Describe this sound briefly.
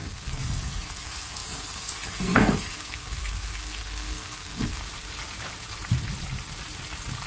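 Flour-breaded chicken pieces frying in oil in a pan.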